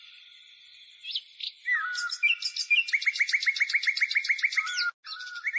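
Small songbirds chirping and trilling. A few short chirps start about a second in, followed by a fast, even trill of about eight notes a second, then more brief chirps.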